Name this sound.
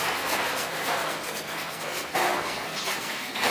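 sanding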